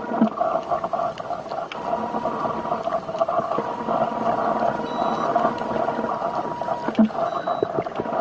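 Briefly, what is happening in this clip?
Underwater sound picked up by a camera while snorkeling: a steady, muffled wash of water with a steady hum-like tone that comes and goes.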